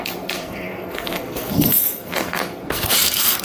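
A plastic Uncle Ben's Ready Rice pouch being crinkled and torn open by hand: a run of sharp crackles and tearing, with a short vocal sound about halfway through.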